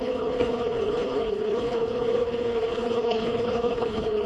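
FPV drone's electric motors and propellers whining loudly close to the onboard microphone, with a rushing haze underneath. The pitch dips about a second in, recovers, and sags again near the end as the throttle changes.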